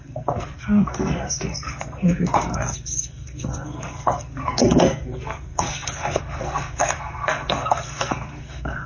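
A person's voice murmuring indistinctly, with light handling sounds of paper being pressed and moved on a journal page; one louder, sharper sound about four and a half seconds in.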